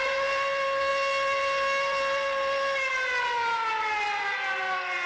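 Air-raid siren wailing. Its pitch rises, holds steady for a few seconds, slowly falls, then rises again near the end.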